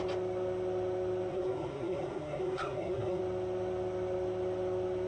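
Tektronix TDS oscilloscope powered up with its cover off and partway through booting: a steady hum with several held tones from its cooling fan and power supply. Two faint ticks come about half a second and two and a half seconds in.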